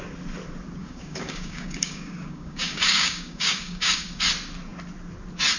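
Angelus mink oil aerosol sprayed onto a suede sneaker in a series of short hisses, starting a little before halfway in, about two or three a second.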